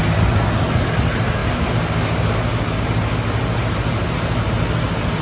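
Steady low mechanical hum with an even hiss over it, unchanging throughout: air-conditioning units running.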